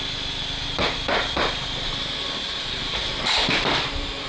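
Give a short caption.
A few sharp knocks and clicks as a dirt bike seat is set onto the bike.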